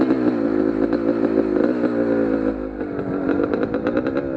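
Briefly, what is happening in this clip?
Kawasaki KX250 two-stroke dirt bike engine running under load, its revs rising and falling again and again as the throttle is worked.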